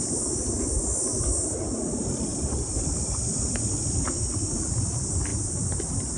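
Steady high-pitched chorus of insects, dropping a little in loudness about two seconds in, over a low rumble and a few faint ticks from footsteps on a dirt trail.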